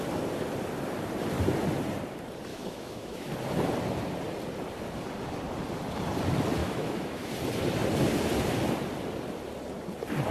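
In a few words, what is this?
ocean waves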